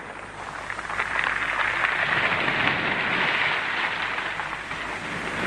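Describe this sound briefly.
Sea surf on a shingle beach, gargling in the pebbles.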